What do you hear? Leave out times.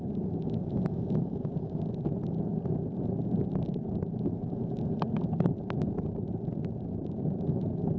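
Steady low rumble of a bicycle riding on wet pavement in the rain, tyre and wind noise on the bike camera's microphone, with many scattered sharp ticks.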